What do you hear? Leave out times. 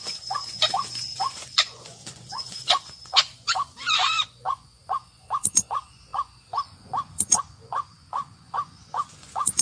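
White-breasted waterhen calling.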